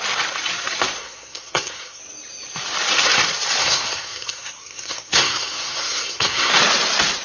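Machete hacking into the stalk of a felled plantain plant: about six sharp chops, the loudest about five seconds in. Dry banana leaves rustle between the blows.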